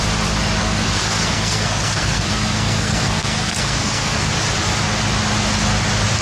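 Steady background noise: a low hum under an even hiss, with a couple of faint clicks about three seconds in.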